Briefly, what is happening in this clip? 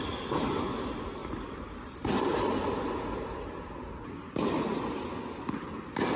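A tennis ball being struck with a racquet and bouncing on an indoor hard court during a groundstroke drill.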